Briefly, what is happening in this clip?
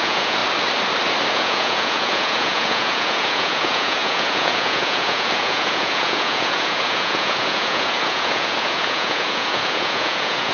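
Steady rain falling, an even hiss of many drops.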